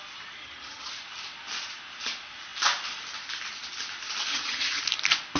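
Clear plastic card holder handled in the hands: scattered small clicks and rubbing of plastic, busier in the last couple of seconds, ending with a knock as the holder is set down on the table.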